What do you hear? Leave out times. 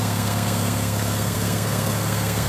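Lawn Chief garden tractor's Briggs & Stratton engine running steadily as the tractor is driven.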